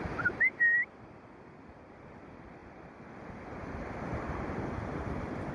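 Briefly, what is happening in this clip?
Surf washing on a beach, a steady rushing noise mixed with wind on the microphone.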